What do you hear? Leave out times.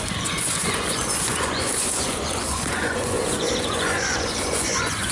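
Several birds singing and calling together.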